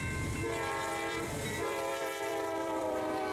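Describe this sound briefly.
Air horn of a lead CSX C40-9W diesel locomotive blowing the grade-crossing signal as the westbound freight approaches: two long blasts, a short one and a long one, a multi-note chord. Under it a crossing bell rings steadily and the train's rumble grows.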